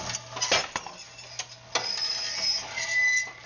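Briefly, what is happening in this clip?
An impact fatigue drop test machine running its cycles, about 12.7 drops a minute, over a steady electric-motor hum.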